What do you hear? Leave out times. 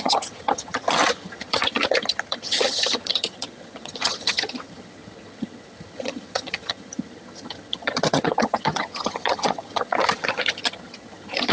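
Newspaper being handled and crinkled by hands, rustling and crackling in several short flurries with quiet gaps between.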